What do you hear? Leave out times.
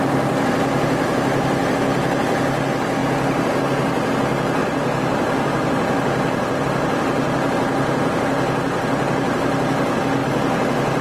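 Massey Ferguson 35X tractor engine idling steadily with an even throb.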